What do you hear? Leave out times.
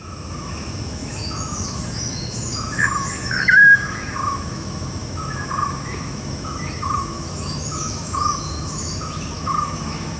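Natural forest ambience.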